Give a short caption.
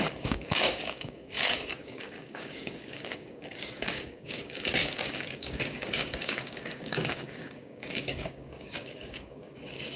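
Charred banana leaf crinkling and tearing as hands peel it open from around a fried fish, in scattered crackles and rustles.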